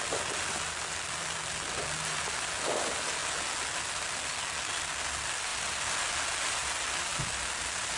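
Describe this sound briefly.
Pan contents sizzling in a frying pan on a burning Swedish fire log.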